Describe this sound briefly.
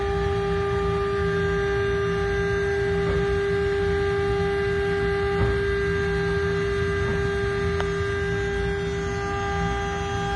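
CNC spindle running with a steady whine while its small cutter mills a BGA chip off a laptop motherboard. Faint clicks come now and then as the machine moves.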